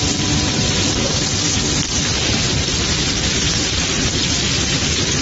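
Eggs frying in butter in a pan over an open log fire: a steady sizzle with fine crackling.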